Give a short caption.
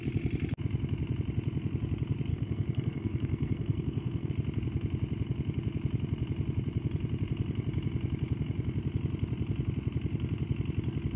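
Small engine running steadily at an even, fast chug.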